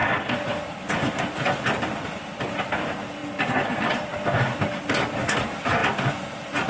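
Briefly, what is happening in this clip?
Sumitomo hydraulic excavator digging: the diesel engine runs under load with a steady hydraulic whine that comes and goes, over repeated clanks, knocks and scrapes as the bucket bites into and lifts the hillside soil.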